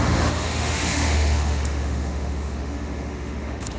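Road traffic: a vehicle passing close by, its low engine and tyre rumble swelling about a second in and then slowly fading, with a short click near the end.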